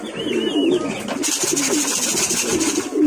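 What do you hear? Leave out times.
Domestic racing pigeons cooing over and over, several low coos overlapping.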